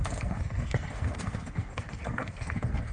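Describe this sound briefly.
Hooves of several ridden horses moving over a dirt corral: irregular hoofbeats.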